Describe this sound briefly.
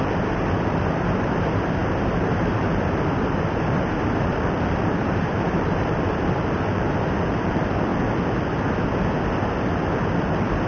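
Steady rush of fast river water pouring over a small concrete weir, an even, unbroken noise.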